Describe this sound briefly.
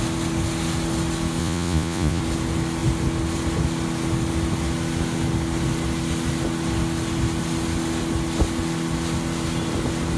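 Speedboat engine running at a steady high speed, with a constant rush of water and wind along the hull.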